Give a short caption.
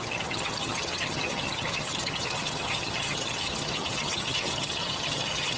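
Steady rush of a stream flowing over rock.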